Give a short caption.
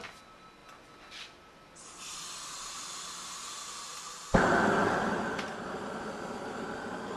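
A few scattered metal clinks and knocks.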